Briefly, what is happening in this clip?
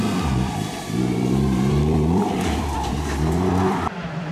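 Rally cars driven flat out on a gravel stage, their engines revving up and falling back again and again through gear changes and corners, with gravel and stones spraying from the tyres. It comes as several separate passes cut one after another.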